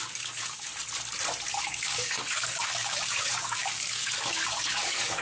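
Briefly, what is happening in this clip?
Kitchen tap water running onto a plastic lid and into a stainless steel sink as the lid is rinsed and rubbed under the stream.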